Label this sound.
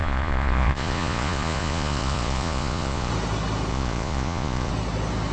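truck engine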